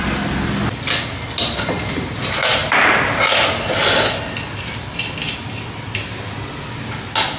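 Light handling clatter of small tools and test leads at a repair bench: a brief squeaky rub at the start, then a scatter of separate clicks and knocks, about eight in all, the loudest a little past two and a half seconds in.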